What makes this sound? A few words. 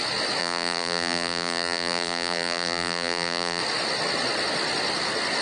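cricket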